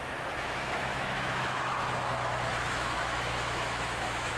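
Steam locomotive approaching at speed, its running noise swelling over the first two seconds and then holding steady, with a constant low hum beneath.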